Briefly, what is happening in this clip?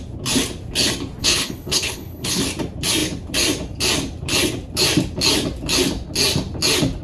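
Hand ratchet wrench tightening a lag bolt for a TV wall-mount bracket into a wall stud.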